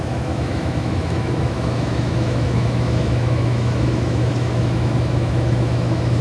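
Steady low mechanical hum of kitchen machinery running, with no other events.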